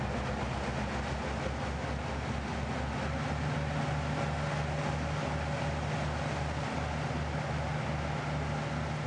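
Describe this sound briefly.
Harbour tug's diesel engine running steadily under load as it drags a mud harrow through the riverbed silt, with an even low throb and a steady hum.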